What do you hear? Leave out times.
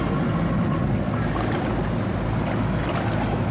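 Steady low rumble of boat engines running on the water, with the wash of water at the bows.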